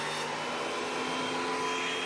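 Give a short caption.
Benchtop thickness planer running steadily with a high whine.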